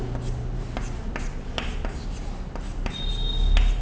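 Chalk writing on a blackboard: a string of short taps and strokes as bond lines and letters are drawn, with a brief high-pitched squeak a little after three seconds in.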